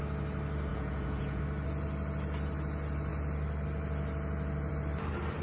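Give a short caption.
Excavator's diesel engine idling steadily.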